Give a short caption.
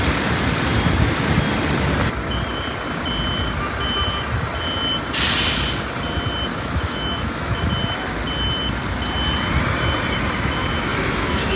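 Buses and traffic running in the street.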